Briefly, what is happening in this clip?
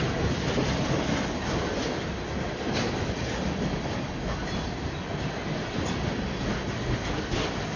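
Freight train of tank cars and a centerbeam flatcar rolling past close by, its wheels clicking over the rail joints, with scattered sharp clanks.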